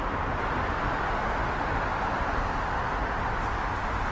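Steady highway traffic noise: an even, unbroken rush of tyres on the road.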